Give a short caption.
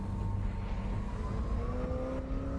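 MerCruiser 5.7 V8 sterndrive revving up hard from low speed as the boat jumps onto plane.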